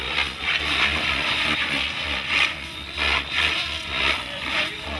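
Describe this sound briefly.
Electric RC helicopter (Mikado Logo) in flight.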